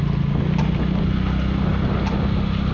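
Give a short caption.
Motorcycle engine running while riding, its note shifting up and down with the throttle a few times.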